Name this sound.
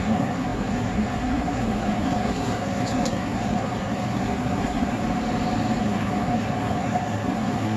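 mechanical hum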